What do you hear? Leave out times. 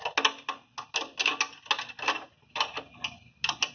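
Metallic clicking and clatter from a foot-pumped hydraulic scissor lift for motorcycles as it is worked.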